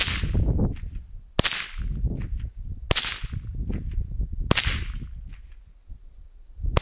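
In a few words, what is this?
rifle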